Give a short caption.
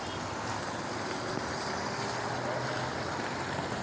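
Rain and city traffic on a wet street: a steady wash of hiss from rain and car tyres on wet asphalt, with passing car engines underneath.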